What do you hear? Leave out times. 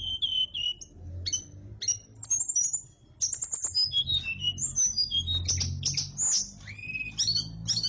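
White-rumped shama singing loudly and almost without pause: a fast, varied run of high whistles, slurred phrases and chattering trills of rapidly repeated notes, broken only by a couple of short gaps.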